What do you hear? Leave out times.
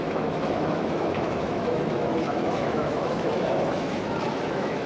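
Metro station noise.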